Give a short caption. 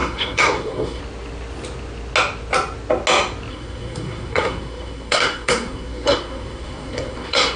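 Irregular metallic clicks and clinks of hardware and tools handled against an aluminum CNC router carriage plate during assembly, coming in short clusters, over a faint steady hum.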